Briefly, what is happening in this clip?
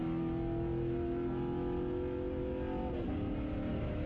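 Stock race car's engine heard from inside the cockpit, running hard.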